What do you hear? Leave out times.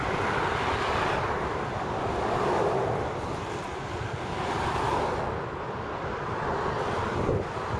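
Train of empty covered steel-coil wagons rolling past.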